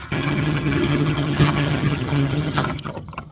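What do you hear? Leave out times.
Cast-iron campground hand water pump being worked: a few metal clanks from the handle.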